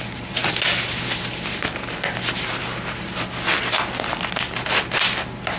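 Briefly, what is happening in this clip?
A stack of US paper banknotes, $50 and $20 bills, being handled and flipped: irregular crisp crinkles, rustles and rubbing of the paper.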